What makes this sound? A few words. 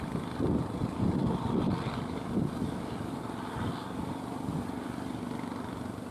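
wind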